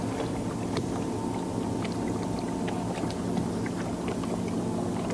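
Boat motor running steadily with a low, even hum.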